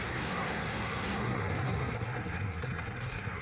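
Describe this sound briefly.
Verner 9S nine-cylinder radial aero engine running on a test stand, turning its propeller, during a test run of its fuel mixer.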